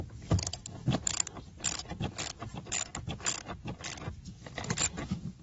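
Socket ratchet clicking faintly in short runs as it tightens the blower motor's mounting screws into the plastic blower housing.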